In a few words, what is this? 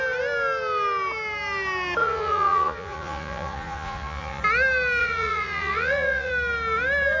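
siren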